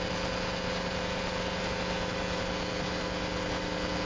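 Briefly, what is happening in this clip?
Steady room tone: a constant electrical hum made of several unchanging low tones over an even hiss.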